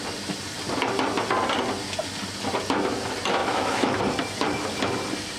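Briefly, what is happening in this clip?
Tap water running and splashing into a stainless steel bar sink while drinking glasses are rinsed, with frequent clinks of glass against glass and against the sink.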